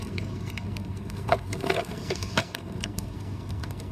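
Footsteps rustling through dry grass with scattered small crackling clicks from a wood campfire, over a steady low rumble.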